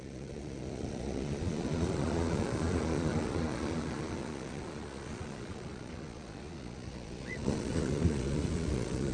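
Ocean surf breaking and washing up a sandy beach, swelling louder about one and a half seconds in, easing off, then rising again near the end as another wave comes in. Wind buffets the microphone.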